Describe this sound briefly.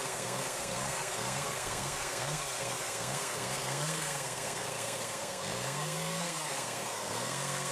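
Small chainsaw cutting into a hickory handle blank, revved up and let back down over and over as it makes a row of cuts.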